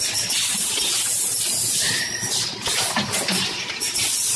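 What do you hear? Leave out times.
Stand-up-pouch packaging machine running: steady mechanical clatter with repeated sharp clicks and bursts of hissing air.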